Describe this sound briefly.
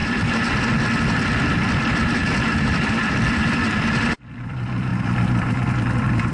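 Sherp amphibious ATV's Kubota four-cylinder diesel engine running steadily as the machine drives over snow, with wind and tyre noise at an outside-mounted camera.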